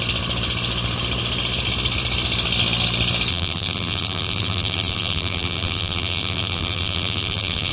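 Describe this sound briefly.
Ford 7810 tractor's diesel engine running at a steady speed while working a flooded paddy field.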